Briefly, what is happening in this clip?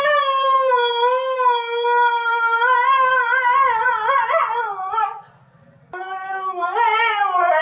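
Husky howling.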